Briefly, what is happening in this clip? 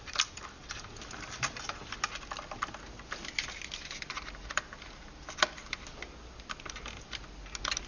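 Punch-down tool seating and trimming twisted-pair wires into the terminals of a network patch panel: a string of irregular sharp clicks and snaps.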